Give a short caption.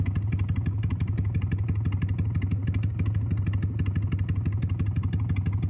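Idling of a 2002 Harley-Davidson Sportster XLH883 Hugger, a rigid-mounted, carbureted, air-cooled OHV V-twin. The idle holds steady with no revving.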